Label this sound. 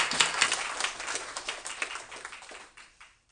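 applause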